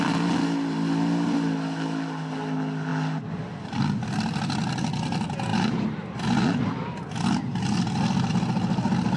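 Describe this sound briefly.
Supercharged big-block Chevy V8 of a mega mud truck revving hard as it churns through a mud pit.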